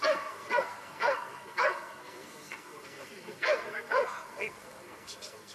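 A dog barking at the helper: four sharp barks about half a second apart, a pause, then three more.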